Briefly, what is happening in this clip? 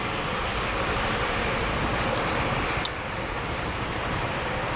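Road traffic heard from a moving vehicle: steady engine rumble and tyre noise, with a double-decker bus passing close.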